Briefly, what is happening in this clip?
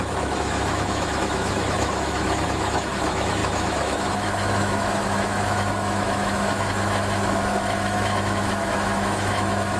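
Milling machine running, its cutter cutting into a metal block in a machine vice while the table is fed by handwheel: a steady motor hum with cutting noise.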